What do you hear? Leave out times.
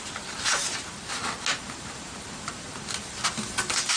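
A sheet of paper being folded by hand: rustling and crinkling in irregular bursts, with sharp scrapes as fingers run along the creases.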